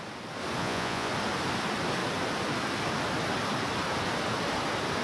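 Fast-flowing muddy floodwater rushing in a steady, loud wash of noise that grows louder about half a second in.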